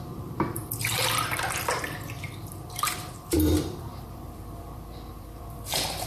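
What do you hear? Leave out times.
Water poured from a glass into a plastic blender jug of yogurt and gram flour, splashing and dripping.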